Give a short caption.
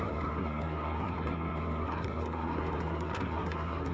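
Small motorcycle engine running steadily under way, with wind and road noise.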